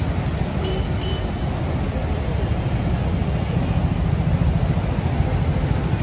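Floodwater rushing over a road and through a broken bridge: a steady low rumble of fast-moving water. Two short high-pitched chirps sound about half a second in.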